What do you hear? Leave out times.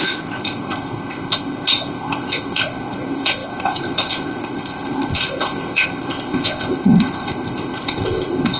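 Two people eating rice, fish and chicken curry by hand: wet chewing and mouth smacks with irregular sharp clicks, a few of them louder.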